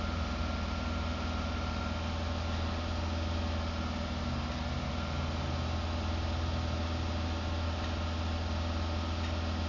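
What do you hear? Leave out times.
Toyota 2SZ-FE 1.3-litre four-cylinder engine idling steadily, heard close to its tailpipe.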